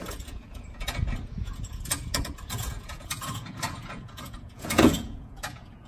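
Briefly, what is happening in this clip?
Irregular metal clicking, creaking and clunking as a bus's Detroit Diesel 8V71 engine is drawn out along its rails by cable, with three louder clunks along the way.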